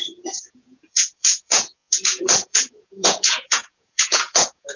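Typing on a computer keyboard: irregular sharp key clicks, a few a second, starting about a second in after a short muffled rustle.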